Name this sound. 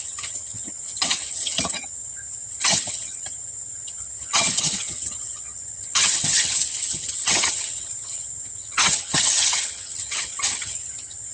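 pruning chisel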